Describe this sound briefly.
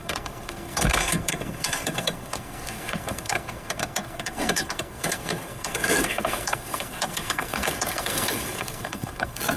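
Irregular clicks, taps and rattles of hand work fastening the bolts of a car's heater blower fan behind the glovebox: metal fasteners and tools against the plastic housing.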